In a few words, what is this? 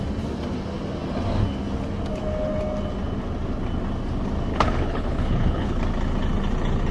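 vehicle engine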